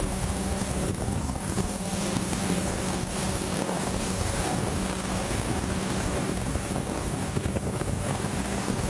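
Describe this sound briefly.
Multirotor drone hovering.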